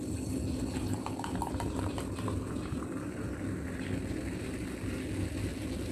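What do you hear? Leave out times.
Thums Up cola being poured from its bottle into a glass, fizzing and foaming as the glass fills.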